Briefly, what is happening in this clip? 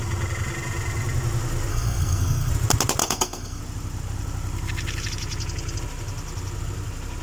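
Car engine running at a low, steady rumble as the car rolls slowly.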